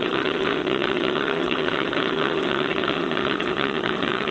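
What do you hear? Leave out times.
Ken Wallis single-seat autogyro's small piston engine running steadily at idle.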